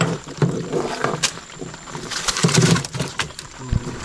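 Irregular knocks, taps and rustles of a collapsible wire-ringed mesh keep net holding live prawns as it is handled against a boat deck.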